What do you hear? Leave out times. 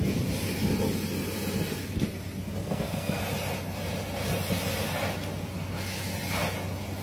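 Vacuum truck's suction hose sucking leaves, twigs and muck out of a storm drain: a steady low drone of the suction with irregular rattling and clattering as debris is pulled through the hose.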